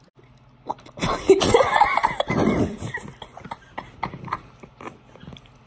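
A girl making loud, rough vocal noises, cough-like rather than speech, right up against the microphone for about two seconds, starting after a short silence. Quieter scattered clicks and knocks follow.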